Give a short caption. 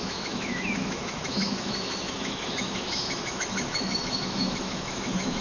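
Great spotted woodpecker chick calling from the nest hole: short high notes repeated throughout.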